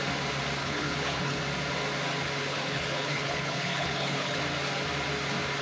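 Steady low machine hum with a constant hiss: continuous background noise of running shop machinery.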